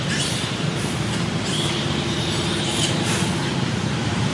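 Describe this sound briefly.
Steady outdoor background noise.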